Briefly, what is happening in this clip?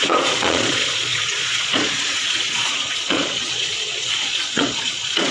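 Raw, freshly washed chicken pieces sizzling and hissing in oil with browned onions in a metal pot, stirred with a wooden spoon that knocks against the pot several times.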